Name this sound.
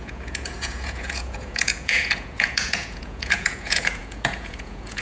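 rotary tool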